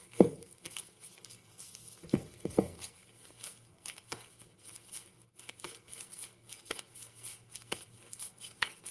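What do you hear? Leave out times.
Plastic disposable gloves crinkling as hands shape a ball of methi paratha dough and press it into dry flour, with a few thumps.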